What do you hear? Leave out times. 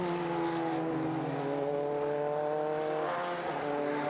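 Historic racing car engines under hard acceleration past the trackside. The engine notes climb through the gears, breaking briefly at each upshift, as several cars go by in turn.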